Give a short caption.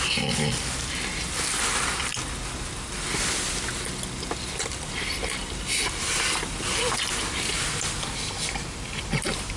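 A person biting into and chewing a sandwich.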